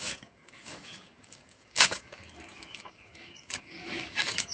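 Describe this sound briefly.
A red onion being peeled by hand against a boti blade: the dry, papery skin crackles and tears in scattered short clicks and rustles.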